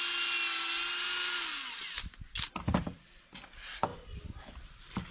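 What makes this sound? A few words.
drill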